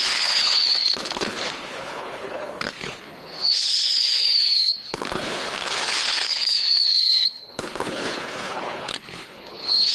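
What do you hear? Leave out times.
Fireworks firing shot after shot.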